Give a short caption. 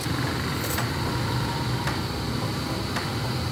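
Street traffic.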